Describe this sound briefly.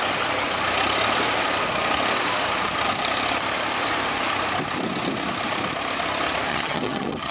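Old farm tractor engine running slowly as the tractor inches along a tipping balance-beam platform, mixed with crowd voices.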